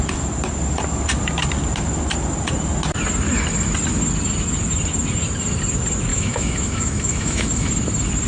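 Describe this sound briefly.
A steady high insect trill, like a cricket, under low outdoor quiet.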